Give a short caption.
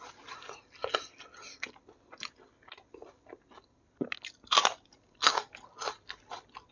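Close-up mukbang eating sounds: a person chewing and crunching fried chicken soaked in spicy sauce, wet and sticky, with fingers tearing and handling the saucy meat.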